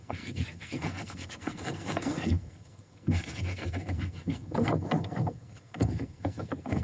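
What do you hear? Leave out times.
Microfibre towel wiping and rubbing the steering wheel and plastic dashboard: faint, irregular scuffing strokes with short pauses and a few louder bumps.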